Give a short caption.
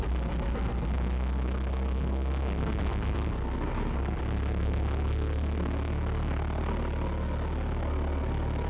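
GAZ-67 jeep's four-cylinder side-valve engine running while driving, heard loud from the driver's seat of the open-topped jeep. It is a steady low drone that shifts in pitch a few times.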